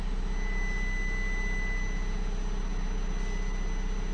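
Isuzu FTR medium-duty diesel truck engine idling steadily, a constant low drone. A thin steady high tone sounds over it and fades out about halfway through.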